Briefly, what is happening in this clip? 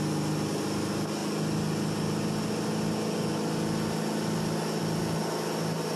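Ski boat engine opening up to full throttle.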